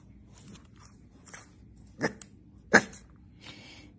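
French bulldog puppy giving two short, sharp barks about a second apart, the second louder.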